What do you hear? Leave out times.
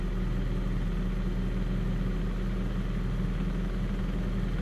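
A car engine idles steadily while warming up from a cold start.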